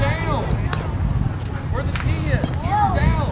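Background voices of several people talking and calling out, over a steady low rumble.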